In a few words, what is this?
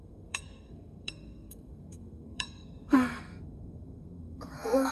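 cutlery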